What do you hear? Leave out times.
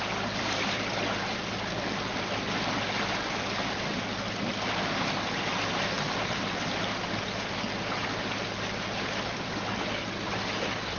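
Motor yacht under way at steady cruising speed: the engine's low, even hum under a steady rush of water along the hull.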